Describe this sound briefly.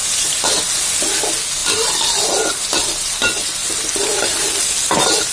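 Sliced shallots, garlic, chilies and tomato sizzling in hot oil in a metal wok while a metal spatula stirs them, scraping and knocking against the pan many times.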